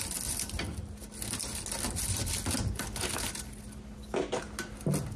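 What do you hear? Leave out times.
Copper winding wire being pried and pulled out of an electric motor's steel stator: irregular metallic clicks, scraping and jangling of loose wire against the steel core and tools.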